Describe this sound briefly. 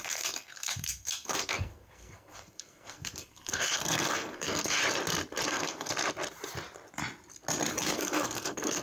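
Die-cast toy cars being set down, slid and knocked against each other on a hard plastic surface.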